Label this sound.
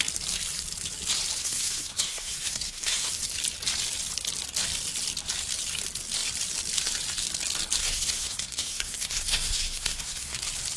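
water splashing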